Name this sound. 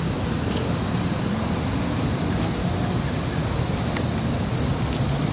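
insects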